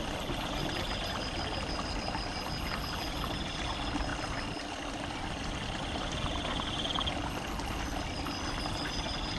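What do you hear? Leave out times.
Woodland night ambience: a small stream trickling steadily.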